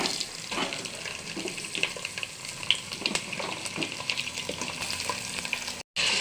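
Raw chicken pieces frying in hot oil with fried onions in a heavy-bottomed pot, sizzling with scattered crackles and pops as the pieces go in. The sound cuts out for an instant near the end, then the sizzle comes back louder.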